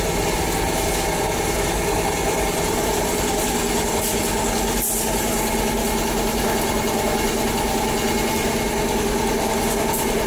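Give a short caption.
Pneumatic wire butt welding machine working through three weld cycles over a steady machine hum. Each cycle brings a sharp clack as the pneumatic clamp closes, a brief low electrical hum while the weld current flows, and a louder clunk with a burst of air as the cylinder releases.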